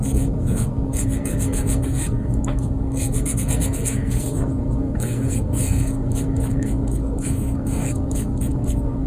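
Black Sharpie permanent marker drawing on a brown sheet in many short, quick strokes.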